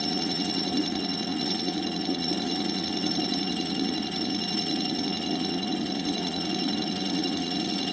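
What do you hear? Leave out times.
Lathe running a diamond cup wheel on a homemade tool and cutter grinder attachment, grinding a small 6 mm end mill: a steady machine whine made of several tones.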